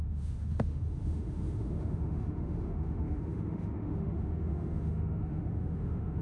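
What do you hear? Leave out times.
Steady low rumble of road and engine noise inside a moving car.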